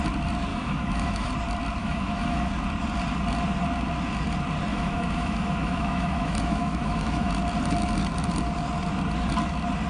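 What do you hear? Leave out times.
Wind rushing over an action camera on a moving road bike, with the rumble of tyres on carbon road wheels rolling over asphalt. A thin steady whine runs through it.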